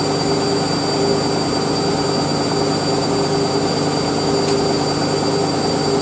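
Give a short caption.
Hoover SIX AAA160 Whisper 1600 washing machine spinning steadily at 800 rpm on its final spin, the drum motor giving a steady hum with a high whine.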